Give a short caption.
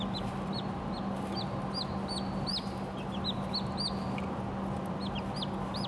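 Newly hatched chicks peeping.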